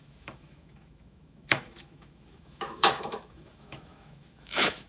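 Paper and fabric scraps being handled on a craft table: a sharp click about one and a half seconds in, then two short rustles, the second near the end.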